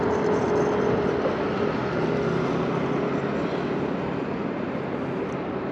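Steady city traffic noise from passing vehicles, with a steady hum running through it that fades toward the end.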